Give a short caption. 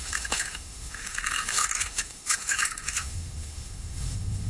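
Quick irregular clicks and light clinks, close to the microphone, from a short winter ice-fishing rod and its line being handled.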